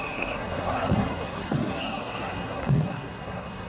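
Fireworks going off: three sharp bangs about a second, a second and a half and three seconds in, over the steady noise of a large outdoor crowd, with a few brief high whistles.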